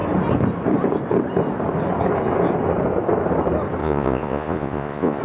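Distant fireworks display: a continuous rumble of many overlapping booms, with scattered sharp cracks through it.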